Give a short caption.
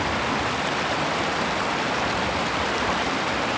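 Mountain creek cascading over rocks.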